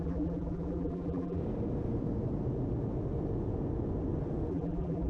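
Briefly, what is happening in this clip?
Car wash dryer blowers running steadily, blasting air hard at a truck to blow the water off it, heard from inside the truck's cabin: a loud, even rush of air with a steady hum.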